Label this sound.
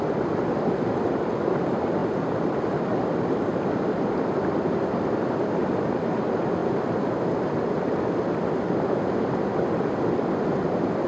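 stream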